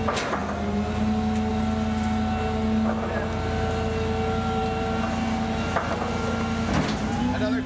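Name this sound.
garbage truck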